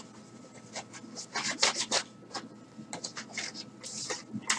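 Cloth wiping and rubbing over a cassette recorder's casing: faint, irregular scratchy strokes in short clusters.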